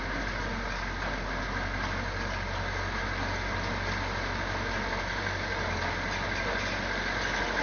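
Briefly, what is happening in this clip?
Diesel engine of heavy earthmoving machinery running steadily.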